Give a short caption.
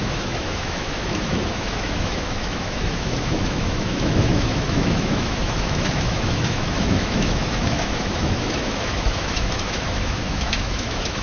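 Heavy rain falling steadily, an even hiss.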